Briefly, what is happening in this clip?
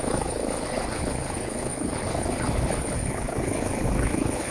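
Turbine air-ambulance helicopter hovering just above a helipad: steady loud rotor and turbine noise with a thin high whine held throughout, and a low pulsing from the rotor blades.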